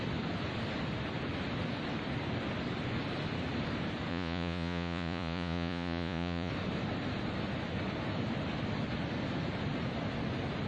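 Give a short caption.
A river in flood rushing past, a steady, unbroken noise of fast, churning water.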